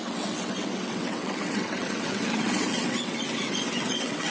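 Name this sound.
motorcycle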